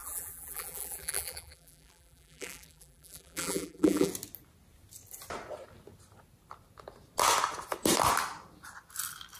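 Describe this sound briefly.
Small hard plastic containers and lids clicking and knocking as they are handled and glitter and sequins are shaken out onto slime, with soft rustling in between.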